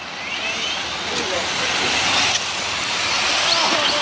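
Radio-controlled cars driving over wet concrete: a steady hiss of tyres through water that grows slowly louder, with short rising whines from the electric motors.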